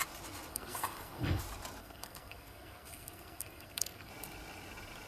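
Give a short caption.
Runs of quick, light clicks and taps from a small silicone casting mould and metal hand tools being handled on a workbench.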